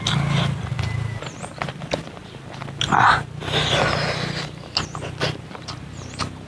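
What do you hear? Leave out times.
Close-miked eating of rice and chicken curry by hand.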